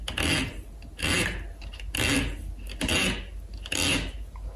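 Fine-tooth hacksaw blade rasping back and forth over a thin wire on a PCB tie, five short strokes about a second apart. The blade is scoring a guide mark in the wire, not cutting through it.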